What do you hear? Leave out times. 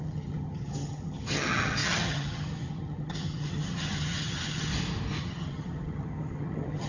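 Cordless drill/driver run in short bursts to drive in the oil pan (sump) bolts while the pan is being refitted.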